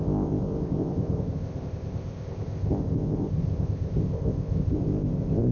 Sound effects > Natural elements and explosions
THUN-Samsung Galaxy Smartphone, CU Thunder, Ripple, Boom Nicholas Judy TDC
A thunder ripple and boom.